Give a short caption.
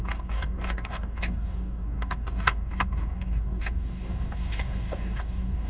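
Clicks, taps and rattles of a car-stereo mounting frame and its wiring being handled in the dash opening, over a steady low rumble.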